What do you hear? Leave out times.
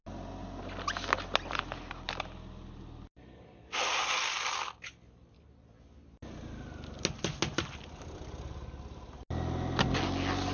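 A car tyre rolling onto and crushing small objects, such as a plastic toy, in a string of separate episodes.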